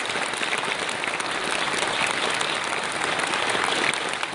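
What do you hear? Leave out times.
Audience applauding.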